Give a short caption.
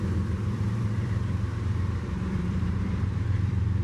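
A train running by with a loud, steady low rumble.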